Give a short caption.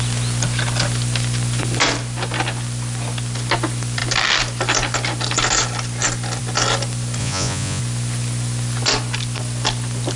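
Scattered sharp clicks and taps of a card game: playing cards dealt onto a table and poker chips.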